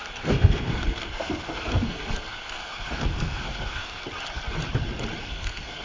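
Wind on the microphone and water around a small open fishing boat, with a steady hiss and a few irregular low bumps.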